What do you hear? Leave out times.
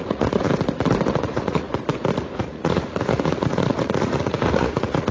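Fireworks display in full barrage: a dense, continuous run of bangs and crackling from many shells bursting at once.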